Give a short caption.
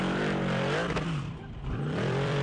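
Off-road buggy's engine revving hard under load as it climbs a steep sand slope, the revs dipping and surging several times.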